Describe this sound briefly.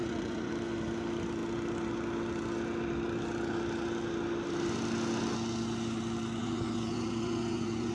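Small petrol engine of rail thermite-welding equipment running steadily.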